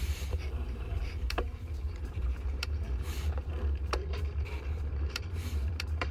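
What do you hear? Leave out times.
Bicycle being ridden, heard from a camera mounted on the bike.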